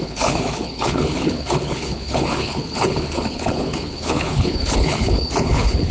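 Cow being milked by hand: jets of milk squirting into the pail in a steady rhythm, about two squirts a second.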